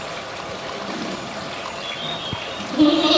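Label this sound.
panda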